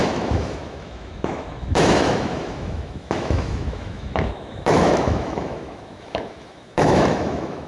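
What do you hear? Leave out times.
Aerial fireworks bursting overhead.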